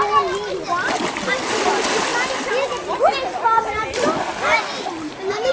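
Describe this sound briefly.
Water splashing in a swimming pool as people swim and wade, with children's voices calling out and chattering throughout.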